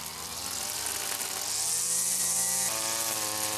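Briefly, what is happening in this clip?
Petrol brush cutter running hard, its small engine revving up and down as the cutting line works through tall grass, with recurring bursts of high hiss.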